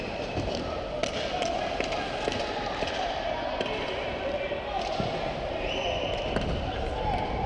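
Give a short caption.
Youth ice hockey play heard from a skating referee: sharp clacks and knocks of sticks, puck and boards scattered through, over a steady din of shouting voices and skates on ice.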